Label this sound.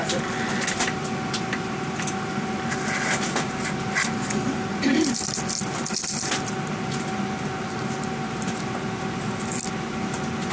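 hard drive platter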